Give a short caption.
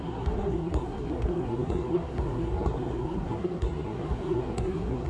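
Engine and propeller of a light single-engine aircraft running steadily at taxi power, heard from inside the cockpit as a loud, even drone.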